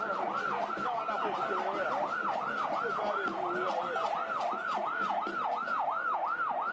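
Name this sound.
siren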